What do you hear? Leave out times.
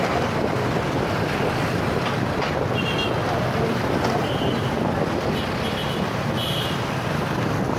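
Wind buffeting the microphone of a moving camera in street traffic, over a steady rumble of motorbike engines and tyres on the road. A few short high-pitched tones cut in briefly now and then.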